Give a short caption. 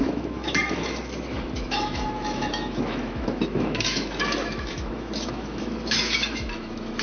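Rusty scrap metal being pulled from a car's cargo area and thrown onto a scrap pile.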